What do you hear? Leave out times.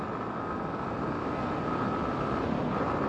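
Yamaha MT-15's single-cylinder engine accelerating hard through the gears, with a brief break in its note at each upshift. Wind rushing over the microphone grows steadily louder as the speed climbs.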